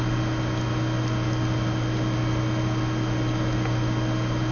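Steady low electrical hum with a faint even hiss, with no other sound.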